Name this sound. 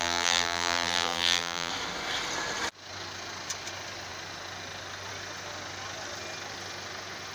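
vehicle traffic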